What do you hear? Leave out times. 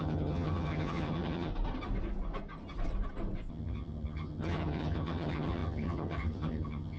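Excavator-mounted hydraulic breaker hammering concrete, heard from inside the excavator cab over the steady hum of the machine's engine. It comes in bursts of rapid blows.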